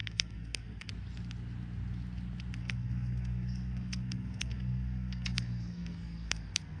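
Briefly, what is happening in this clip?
Chipmunk cracking and chewing seeds close by: a run of sharp little clicks throughout.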